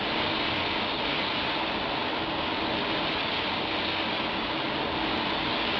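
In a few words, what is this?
spray gun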